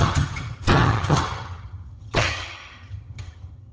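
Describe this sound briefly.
Laminate countertop being wrenched up by hand: a string of sharp cracks and thuds as the board and its particleboard core break loose.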